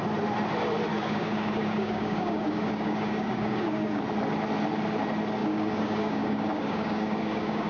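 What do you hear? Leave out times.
Twin-turbine Aérospatiale SA 330 Puma helicopter hovering, its engines and rotor running steadily with a constant hum.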